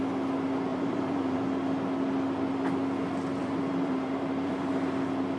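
Steady mechanical hum of room equipment, a constant drone with one steady low tone, with a faint click about two and a half seconds in.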